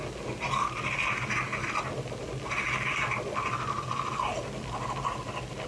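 Manual toothbrush scrubbing teeth: faint, scratchy brushing strokes that come in uneven spells.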